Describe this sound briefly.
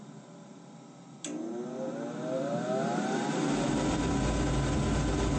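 Goodman furnace's draft inducer motor cycling on and off: it winds down.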